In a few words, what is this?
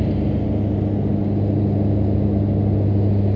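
engine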